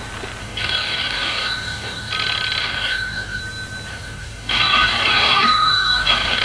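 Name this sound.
telephone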